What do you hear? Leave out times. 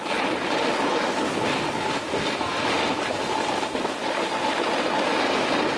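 Snowboard sliding and carving over snow.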